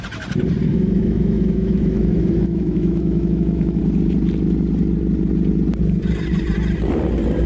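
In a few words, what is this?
motorcycle engine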